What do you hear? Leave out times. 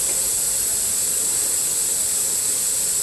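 Steady high-pitched hiss of a lit butane gas soldering iron burning.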